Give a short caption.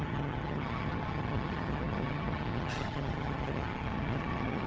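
Busy road traffic heard from a moving motorbike: a steady, loud mix of motorcycle, auto-rickshaw and truck engines.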